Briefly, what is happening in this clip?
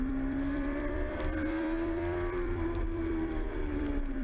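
2006 Suzuki GSX-R 600's inline-four engine running hard at racing speed.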